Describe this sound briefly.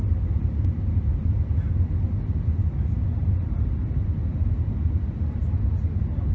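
Steady low cabin roar of an Airbus A319 in flight, heard from a window seat over the wing: engine and airflow noise through the fuselage, unchanging throughout.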